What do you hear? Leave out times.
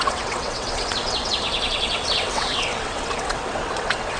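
Shallow river water running steadily over stones.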